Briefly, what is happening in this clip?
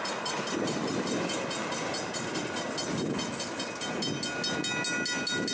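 Double-stack intermodal freight cars rolling past at a grade crossing, wheels clattering and knocking over the rails, with steady high ringing tones that come and go. The crossing signal's bell rings throughout.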